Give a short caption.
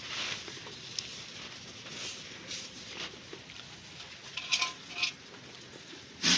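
Goats eating grain feed from a wooden trough lined with plastic sacking: irregular rustling and crunching as their muzzles work through the grain.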